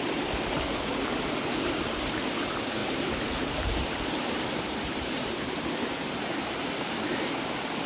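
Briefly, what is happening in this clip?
Shallow mountain creek flowing.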